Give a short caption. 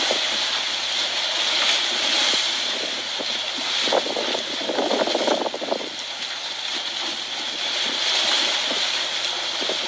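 Choppy floodwater surging over a stone waterfront walkway in strong wind: a steady rush of wind and water.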